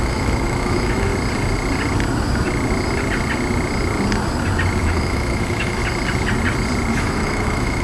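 Night chorus of calling animals: a steady high-pitched trill that breaks off and starts again every few seconds, with scattered short chirps, over a low, even rumble.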